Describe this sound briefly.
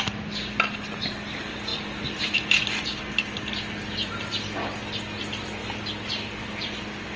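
Scattered light clicks and taps from handling hand tools and the aluminium screen door frame.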